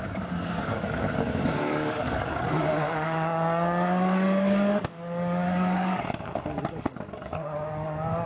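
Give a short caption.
Ford Escort WRC and RS Cosworth rally cars' turbocharged four-cylinder engines revving hard as the cars accelerate past one after another. Each run climbs in pitch and drops at gear changes, and the runs are joined by abrupt cuts.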